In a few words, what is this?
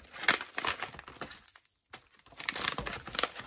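plastic bag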